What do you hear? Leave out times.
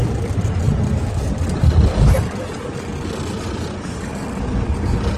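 Boat trolling on open water.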